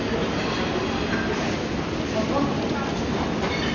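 Steady low rumble of a busy buffet dining room, with distant voices and a few short clinks of utensils and dishes.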